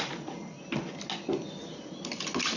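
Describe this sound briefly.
Pieces of oxtail dropped one at a time into a pot of water: about a dozen irregular plops, splashes and knocks of bone against the pot.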